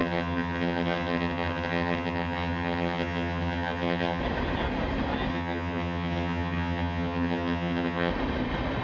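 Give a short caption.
Loaded tank cars of a freight oil train rolling past at speed, a steady, loud noise of steel wheels on the rails.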